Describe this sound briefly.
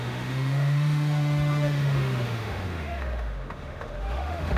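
Suzuki Jimny's engine revving under load as the 4x4 works its way out of a muddy rut.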